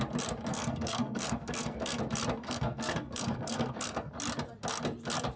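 Socket ratchet clicking in quick repeated strokes, about three a second, while tightening the nuts of a fuel pump mounting flange on a petrol tank; the clicking stops near the end.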